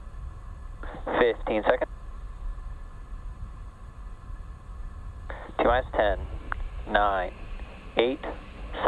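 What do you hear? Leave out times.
Falcon 9 first stage's nine Merlin 1D engines igniting at liftoff.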